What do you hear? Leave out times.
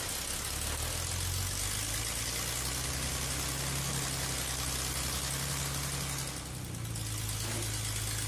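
Tractor engine sound running steadily at a low idle, with a constant hiss over it, laid over a toy tractor that is pulled on a string and has no engine.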